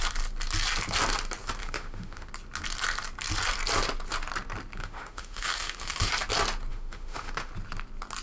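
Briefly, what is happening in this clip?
Foil trading-card pack wrappers crinkling and tearing open by hand, in irregular bursts.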